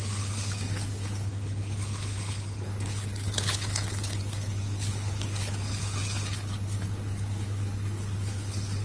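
A steady low hum, with a few faint clicks about three and a half seconds in.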